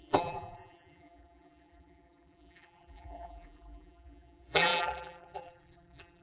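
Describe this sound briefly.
Stainless-steel kitchen bowls clinking.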